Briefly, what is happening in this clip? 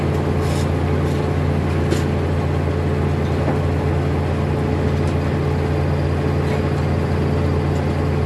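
Foley Belsaw circular sawmill running, its blade spinning free without cutting, a steady low drone. A few sharp knocks and clacks sound through it as the log and carriage are handled.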